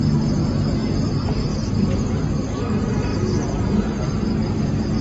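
Steady high chirring of insects, a fast even trill that does not let up, over a low steady hum.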